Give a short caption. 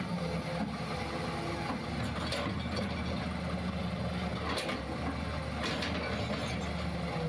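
Hitachi hydraulic excavator's diesel engine running under load while digging and loading, its pitch shifting slightly as the hydraulics work. Irregular clunks and thuds come from the bucket and from earth dropping into the dump truck's steel bed.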